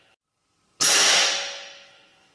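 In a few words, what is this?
air rifle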